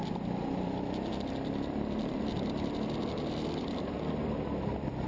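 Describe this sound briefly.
Rental go-kart's small engine running under load.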